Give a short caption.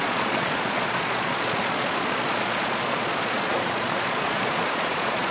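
Water of a rocky mountain creek rushing over boulders.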